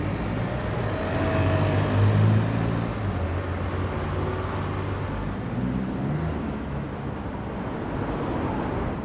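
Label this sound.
traffic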